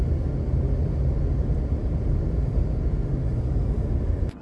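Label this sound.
engine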